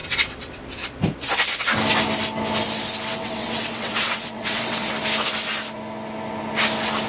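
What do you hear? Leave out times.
Compressed air blowing debris off a log splitter.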